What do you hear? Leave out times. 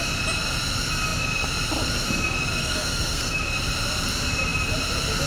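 Cicadas singing in one steady, unbroken shrill drone.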